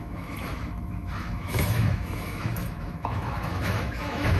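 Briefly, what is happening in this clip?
A man quietly sipping soda from a glass, with a few soft sounds from handling the glass and swallowing.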